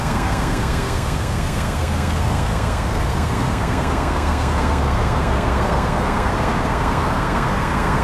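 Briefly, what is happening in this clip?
Steady road traffic with wind buffeting the microphone.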